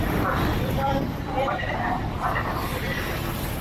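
Town street traffic, a steady low rumble with motorcycles passing, under scattered snatches of people's voices.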